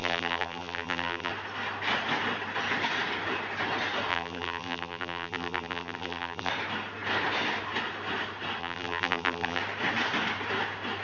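A 25 kW induction forging machine running under load: a steady low hum under a continuous, uneven clatter of machinery.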